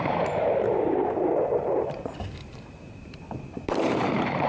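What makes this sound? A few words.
pistol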